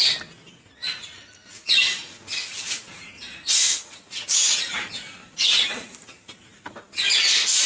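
Red-eared slider paddling in shallow water in a plastic tub: about six short splashing, scrabbling noises, each under a second, with quiet gaps between.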